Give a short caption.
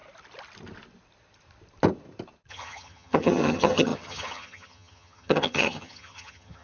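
Irregular crunches and scrapes on beach pebbles around a small rowboat, in separate bursts.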